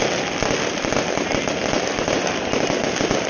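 Aerial fireworks bursting overhead: many close bangs and crackles with no pause, a continuous barrage of white crackling shells.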